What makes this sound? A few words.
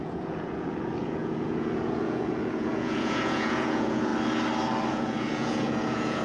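aircraft engine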